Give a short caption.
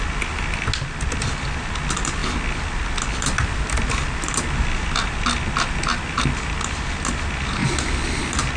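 Typing on a computer keyboard: scattered key clicks.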